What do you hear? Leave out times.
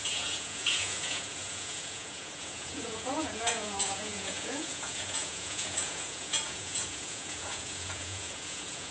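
Small onions (shallots) frying in hot oil, a steady sizzle.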